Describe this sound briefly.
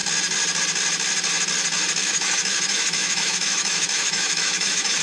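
Honda CB125E single-cylinder engine spun over continuously on its electric starter motor with the spark plug out, a steady whirring with a constant whine. The fresh engine is being cranked without starting, to prime the oil system and show the oil pump is working.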